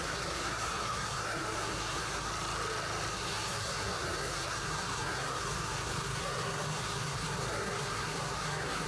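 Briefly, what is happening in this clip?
Steady engine drone of a motor vehicle running at low speed.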